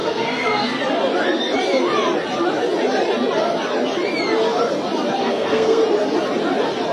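Many voices talking at once: crowd chatter, continuous and unbroken.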